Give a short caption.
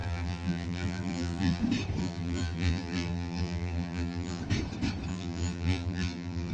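LHB passenger coaches rolling past close by: a steady rumble of steel wheels on the rails, with a clickety-clack of wheel sets clicking over rail joints in irregular clusters.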